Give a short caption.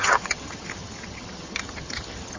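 Tabby kitten eating soft weaning food from a bowl: wet lapping and chewing clicks, broken by about eight short little vocal sounds as it eats.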